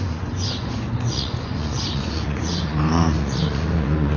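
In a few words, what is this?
bird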